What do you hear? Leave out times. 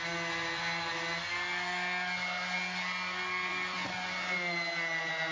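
Corded electric random orbital sander running steadily while sanding G2 feather-fill primer on a truck cab's sheet metal.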